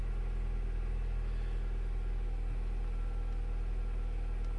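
2010 Nissan Sentra's engine idling steadily, heard from inside the cabin as an even low hum. The heater blower adds nothing: it has failed and gives no fan speeds at all.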